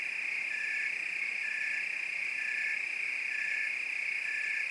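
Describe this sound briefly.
Crickets trilling in a steady, unbroken chorus.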